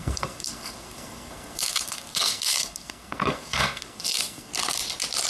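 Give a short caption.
A foil Pokémon card booster pack being torn open and its wrapper crinkled.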